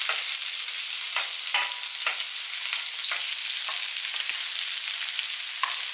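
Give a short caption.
Chopped red onion sizzling in hot oil in a non-stick frying pan, with a wooden spoon scraping and tapping the pan as the onion is stirred.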